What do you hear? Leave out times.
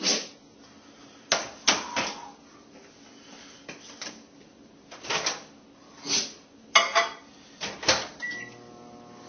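Kitchen clatter as a metal baking pan of biscuits comes out of the oven and is set on the stovetop: a string of sharp knocks and clanks.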